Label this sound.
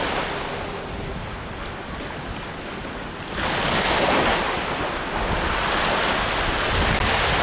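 waves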